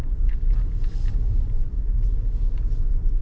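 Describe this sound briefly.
Suzuki Jimny JB74 moving slowly as it is brought into a parking spot.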